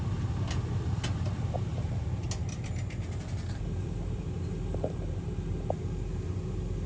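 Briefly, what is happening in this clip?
Idling engines with a steady low rumble: the boat's quad outboard motors running at low throttle to nudge it up onto the trailer, with the tow truck idling.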